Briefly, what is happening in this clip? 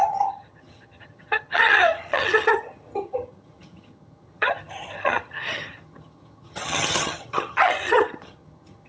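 People laughing in several separate bursts.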